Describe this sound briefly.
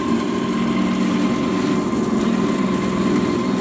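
Pellet mill running steadily while extruding tofu cat litter pellets: an even machine hum with a thin steady whine above it.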